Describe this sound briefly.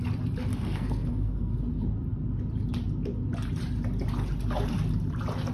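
Sea water sloshing and trickling against the hull over a steady low mechanical hum.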